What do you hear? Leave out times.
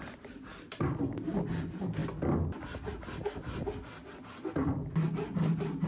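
Hand saw cutting through a dead tree limb braced on a wooden table, with repeated back-and-forth strokes.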